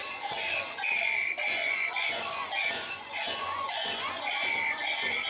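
Bells clanking in a steady beat of about two strokes a second, over crowd noise and high sustained tones.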